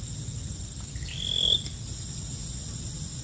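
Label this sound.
animal call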